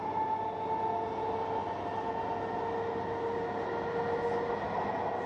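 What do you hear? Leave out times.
Inside a ScotRail electric multiple-unit train: the traction motors' whine climbs slowly and steadily in pitch as the train accelerates, over a steady rumble of wheels on track.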